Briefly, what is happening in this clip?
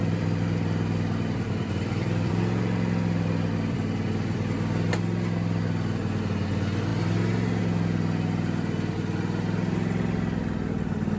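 John Deere D155 riding mower's V-twin engine, cold-started on full choke.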